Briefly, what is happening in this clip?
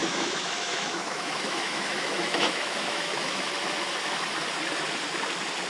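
Shallow rocky creek flowing over stones and a small waterfall: a steady rush of water.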